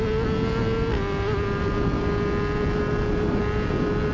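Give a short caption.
BMW S1000RR's inline-four engine running at high revs under way, its note sagging and climbing again a few times as the throttle eases and opens, with sudden pitch steps at a few gear changes, over constant wind noise.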